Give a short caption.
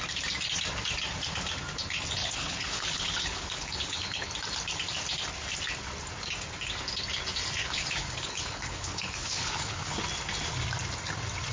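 Freshly added marinated chicken pieces deep-frying in hot oil in a kadhai, sizzling with a steady scatter of small crackles and pops, over a steady low hum.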